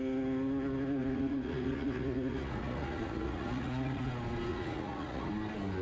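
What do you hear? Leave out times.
Suzuki AX 100 two-stroke single-cylinder engine racing at full throttle. Its pitch drops and climbs again several times.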